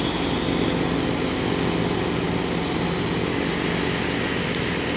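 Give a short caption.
Amphibious excavator's diesel engine running steadily as it works its bucket in the water.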